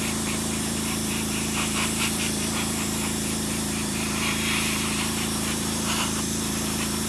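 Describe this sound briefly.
Flat coat (matte clear varnish) sprayed onto a plastic model part: a steady hiss of spray over an even motor hum.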